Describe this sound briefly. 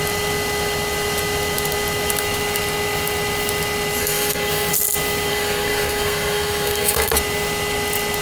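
Scattered small clicks and taps of screws, small tools and axle parts handled by hand while an RC rock crawler's front axle and knuckle are worked on, over a steady electrical hum.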